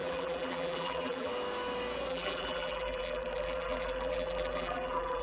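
Temporary portable air-cooled chiller running loudly and steadily: a constant whine over a low rumble, which by its sound the owner takes for screw compressors.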